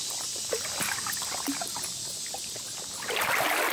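Water sloshing and splashing as a person wades through deep swamp water: a few small drips and splashes at first, then louder sloshing about three seconds in as the legs push through the water.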